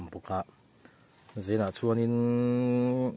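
A man's voice says a few short syllables, then holds one long, steady, drawn-out vowel for about a second and a half near the end.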